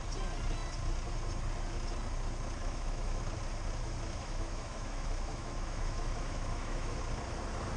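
Heavy truck's diesel engine and cab noise heard from inside the cab while driving slowly on a dirt track: a steady low rumble.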